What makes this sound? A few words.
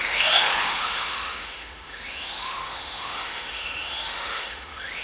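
RC car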